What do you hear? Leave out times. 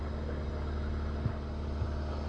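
Boat engine running steadily under way, a low, even drone, with water rushing and churning along the hull.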